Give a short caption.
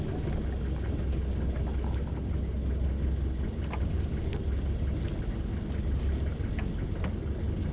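A steady low rumble at sea aboard an outrigger fishing boat: the boat's engine running, with wind buffeting the microphone and wash from the sea.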